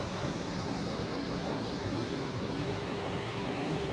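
Steady rush of a mountain river pouring through rapids between large boulders.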